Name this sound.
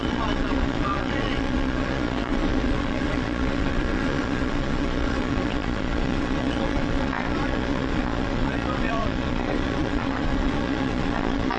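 ship engine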